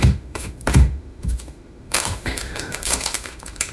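Pokémon trading cards handled and flicked through by hand: a run of light, irregular clicks and papery slides as the cards move one over another.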